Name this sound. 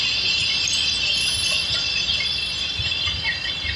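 freight train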